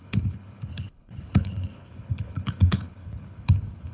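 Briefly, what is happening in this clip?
Typing on a computer keyboard: scattered, uneven keystrokes with short pauses between them.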